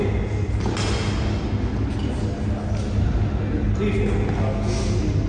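Badminton racket striking a shuttlecock: one sharp crack about a second in, then fainter hits later, over the steady low hum of a large sports hall and indistinct voices.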